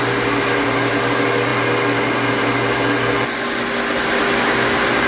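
Pedrollo 1.5 HP electric water pump running with a steady hum. About three and a half seconds in, the lowest part of the hum drops out while the rest carries on.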